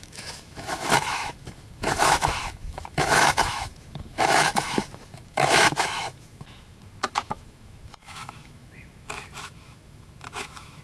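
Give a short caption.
Kitchen knife slicing through a peeled onion onto a wooden board.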